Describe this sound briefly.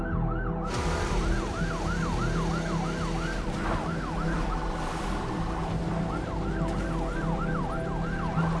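Ambulance siren in fast yelp mode.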